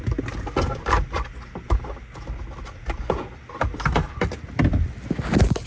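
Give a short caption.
Irregular plastic clicks, knocks and rustling as the clip-on trim cover around a car's rear-view mirror mount is unclipped and pulled apart, with handling noise on the phone's microphone.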